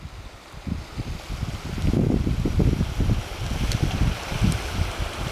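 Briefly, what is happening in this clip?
Gusty wind buffeting the microphone: a low rush that swells and fades several times.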